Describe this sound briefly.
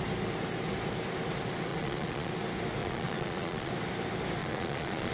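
Tour boat's engine running steadily under way, a continuous low drone with a steady rush of wind and water over it.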